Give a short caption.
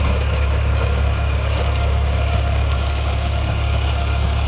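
Eicher 551 tractor's diesel engine running steadily under load while it pulls a rotary tiller through dry soil.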